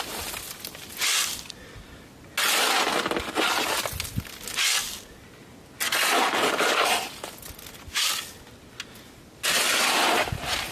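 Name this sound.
shovel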